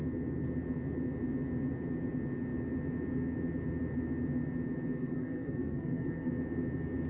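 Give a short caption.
Steady cabin noise of a jet airliner in flight: engine and airflow noise heard from inside the cabin, with a faint steady high whine over it.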